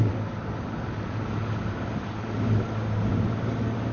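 Bass boat's outboard motor running steadily with a low, even hum.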